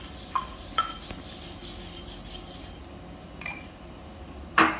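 Puffed rice poured from a ceramic bowl into a glass mixing bowl: a faint rustle with two light ringing clinks of bowl against glass about half a second in. Near the end, two loud sharp knocks against the glass bowl.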